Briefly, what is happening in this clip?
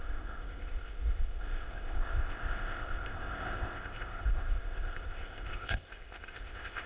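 Mountain bike running fast down a dirt singletrack, filmed from the rider's helmet.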